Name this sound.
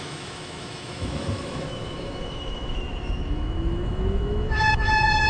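subway train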